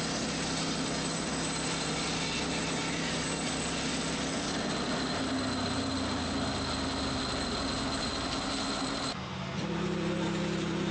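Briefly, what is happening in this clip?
Norwood LumberPro portable band sawmill running steadily, its engine under load as the band blade cuts across a bundle of upright logs to slice off wood cookies.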